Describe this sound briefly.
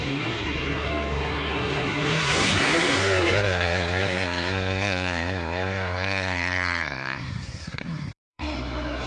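Yamaha WR250 dirt bike engine revving hard and easing off again and again as it climbs a loose sandy hill, the pitch rising and falling.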